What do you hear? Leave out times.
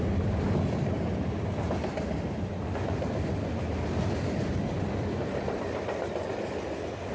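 A freight train's cars passing close by at speed: autoracks, lumber-loaded centerbeam flatcars and boxcars. Their steel wheels make a steady, loud rumble on the rails, with occasional knocks.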